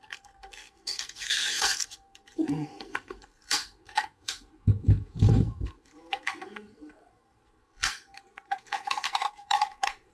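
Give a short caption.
Plastic case of a Dyson DC35 battery pack being pried apart with a flathead screwdriver. Irregular sharp cracks and snaps come as the case clips give, with knocks, thuds and scraping in between.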